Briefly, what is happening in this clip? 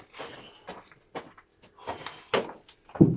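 Footsteps crunching on gravel under a heavy load, an irregular run of short crunches that grows louder as the walker comes nearer, with heavy breathing from the effort.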